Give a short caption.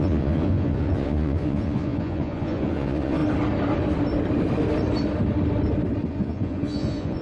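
A CSX freight train's tank cars and high-sided freight cars rolling steadily past, with the wheels clicking over the rail joints and a steady drone running under the noise.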